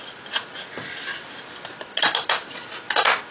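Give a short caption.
Wooden inlay piece being handled and pressed into a cross-halving notch cut in a scrap test board.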